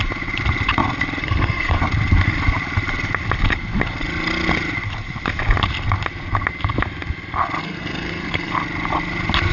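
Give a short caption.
Small 110cc pit bike engine running steadily while being ridden, with frequent sharp knocks and rattles from the bike bouncing over rough grass ground.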